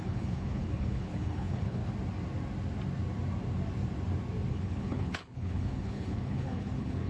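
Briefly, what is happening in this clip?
A steady low motor hum.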